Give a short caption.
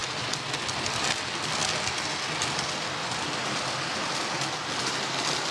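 Model railway train, a Castle class locomotive model hauling coaches, running round the layout: a steady, dense rattle of wheels on the track, full of fast fine clicks.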